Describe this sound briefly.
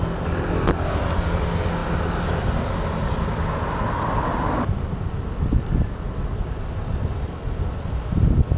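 Wind rumbling over the microphone of a handlebar-mounted camera on a moving road bike.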